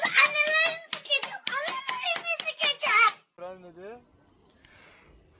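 A young child talking loudly in a high-pitched voice for about three seconds, in the thin, low-fidelity sound of a re-shared phone video. Then a short, lower-pitched voice, its pitch dipping and rising again.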